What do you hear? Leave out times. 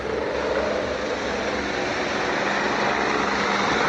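Eurocopter EC145 helicopter's rotors and engines running as it lifts off and flies low, a steady rushing drone.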